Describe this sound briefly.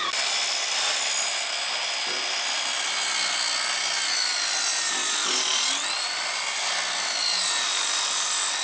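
Handheld Ryobi circular saw cutting lengthwise into a timber beam, making plunge cuts close to a marked line. The motor's whine wavers up and down as the blade is pushed through the wood.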